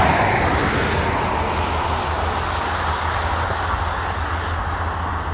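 Motorway traffic: a car's tyre noise on the wet carriageway fading as it drives away, over a steady low rumble of more distant traffic.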